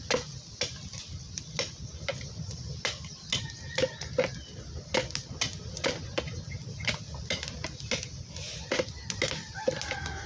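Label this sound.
bamboo chopping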